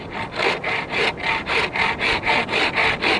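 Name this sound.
bow saw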